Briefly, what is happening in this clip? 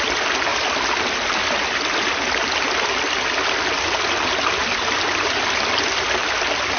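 Waterfall and river water rushing steadily, an even, unbroken hiss.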